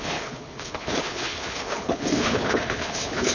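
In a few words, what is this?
clicks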